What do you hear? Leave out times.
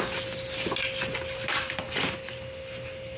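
Plastic seat trim being handled and pressed into place along a golf cart seat's edge.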